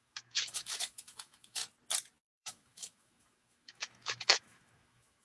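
A plastic speedcube being turned by hand: irregular clusters of quick clicking and scraping layer turns with short pauses between them.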